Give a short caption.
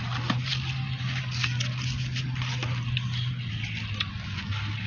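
Salak (snake fruit) being peeled by hand: scattered small cracks and crackles as the scaly rind breaks away, over a steady low hum.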